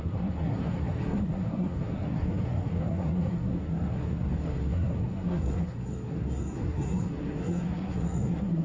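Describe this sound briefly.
Sapporo streetcar 240-series tram running, heard from inside the car: a steady low hum over the rumble of wheels on rail.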